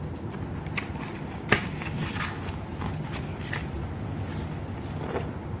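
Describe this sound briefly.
Paperback manga volume being handled and its paper pages turned: soft rustles and small clicks.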